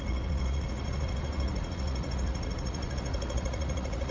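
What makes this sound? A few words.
road traffic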